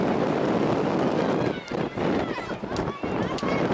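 Steady wind on an outdoor microphone with distant voices calling out across the field. The wind eases for a moment about halfway through, and the faint calls come through more clearly.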